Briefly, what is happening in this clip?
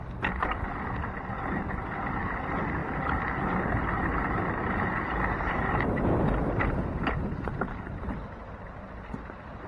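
Street traffic and wind noise heard from a moving bicycle.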